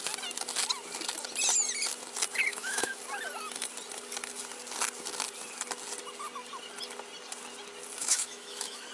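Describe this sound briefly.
Clear plastic bubble wrap and packaging being handled and pulled apart: continual crinkling and rustling, with sharp clicks and short squeaks of plastic rubbing on plastic. A faint steady hum runs underneath.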